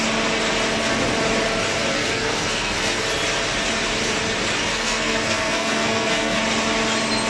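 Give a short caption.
Automatic cardboard baler and its feed conveyor running: a steady mechanical din with a constant motor hum.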